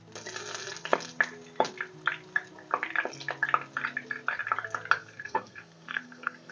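Battered chicken strips frying in hot oil in a pan, sizzling with a dense crackle of sharp pops. The sizzle starts just under half a second in and dies away shortly before the end.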